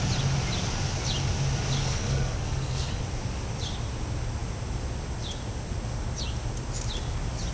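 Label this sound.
bird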